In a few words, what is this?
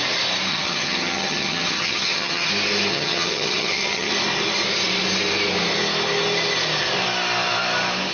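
angle grinder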